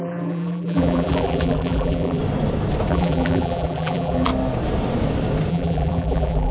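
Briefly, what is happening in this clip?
Fiat 131 rally car's engine revving up and down through tight bends, with tyres squealing.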